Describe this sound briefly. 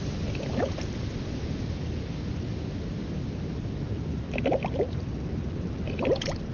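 Watery soundscape.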